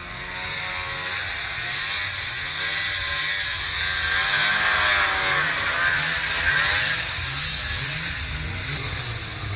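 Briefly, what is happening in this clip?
Snowmobile engine revving up and down under hard load as the sled climbs through deep powder snow.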